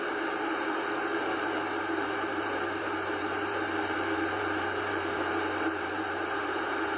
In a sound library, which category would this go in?
Sound effects > Objects / House appliances